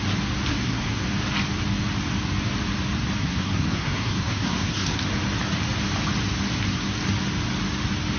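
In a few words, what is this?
frying oil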